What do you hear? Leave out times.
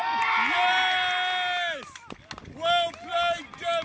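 Many voices shouting short calls over one another during a rugby scrum.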